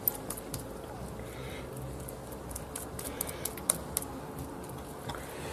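Minced meat being patted and shaped into a patty between wet palms: faint, irregular soft slaps and clicks.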